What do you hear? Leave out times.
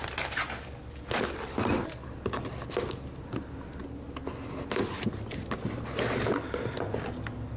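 White plastic packing wrap being crinkled and torn open by hand to unwrap 3D-printed metal parts, with a few sharp knocks of parts and box on the table.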